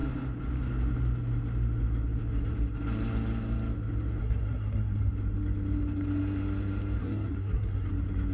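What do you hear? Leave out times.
Four-cylinder ministock race car engine running hard under race load, heard from inside the cockpit.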